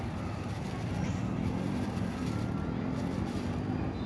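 Low rumble of a passing motor vehicle, swelling through the middle and easing near the end, with a few faint short bird chirps over it.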